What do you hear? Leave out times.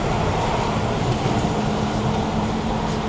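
Kawasaki Heavy Industries C151 metro train running between stations, heard from inside the carriage: a steady rumble of wheels on track with a steady hum from its GTO-VVVF traction equipment.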